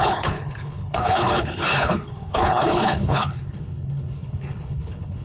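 Slotted metal spatula scraping and stirring around a metal pot, toasting curry powder in hot oil: a knock, then two rasping strokes of about a second each that begin with a clink, then quieter from about three seconds in.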